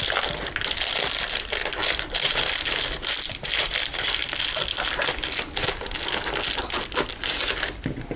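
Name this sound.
plastic bag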